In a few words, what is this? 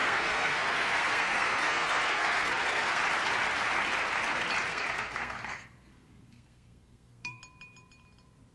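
applause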